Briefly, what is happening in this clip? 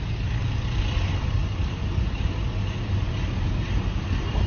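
Steady low road and engine rumble of a car heard from inside its cabin while driving.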